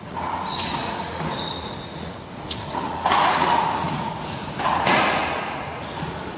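Racquetball rally: the ball cracks off racquets and the court walls in three loud hits a couple of seconds apart, each echoing in the enclosed court.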